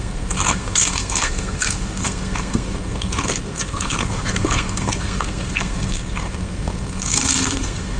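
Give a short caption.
Close-miked chewing and crunching of fried fish and raw onion and tomato salad eaten by hand, in irregular clusters of small crunches and mouth clicks with short pauses between.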